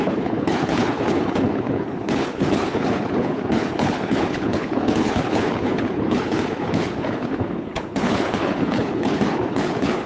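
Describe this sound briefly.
Aerial fireworks shells bursting in rapid, near-continuous succession, bang after bang overlapping with rumbling echoes.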